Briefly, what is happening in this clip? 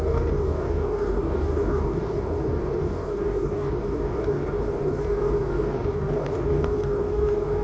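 Car driving steadily through town, heard from inside the cabin.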